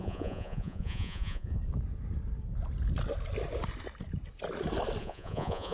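Wind rumbling on the microphone, with irregular scuffing and knocking noises now and then.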